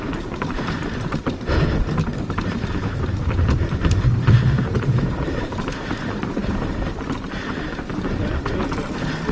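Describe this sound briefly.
Mountain bike ridden over wooden boardwalk planks, recorded from a handlebar-mounted camera: a steady rolling rumble from the tyres, with many sharp knocks and rattles as the bike jolts over the planks.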